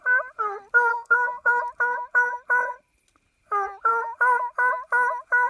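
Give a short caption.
Turkey yelps made by a hunter calling turkeys.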